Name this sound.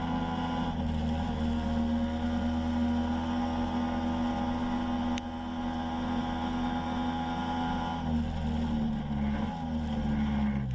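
scooter engine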